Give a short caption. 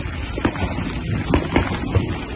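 Aerial fireworks bursting: an irregular string of sharp bangs over a low rumble.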